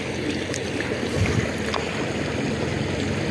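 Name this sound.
ambient noise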